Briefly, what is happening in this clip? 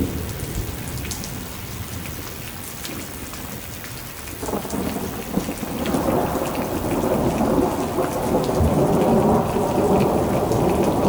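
Thunderstorm: rolling thunder rumbling over steady rain.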